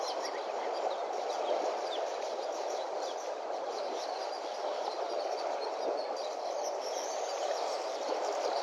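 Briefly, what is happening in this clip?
Steady churning and sloshing of water as elephants wade and swim through a waterhole, with small splashes over it.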